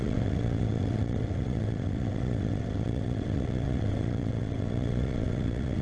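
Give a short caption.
Skyranger Classic microlight's engine and propeller droning steadily, heard from inside the cockpit in flight.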